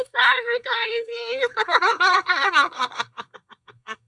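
A woman laughing hard in high-pitched, drawn-out notes that waver in pitch, trailing off into short, breathy bursts near the end.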